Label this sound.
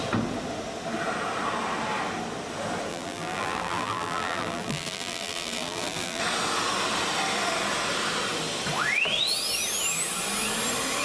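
CNC router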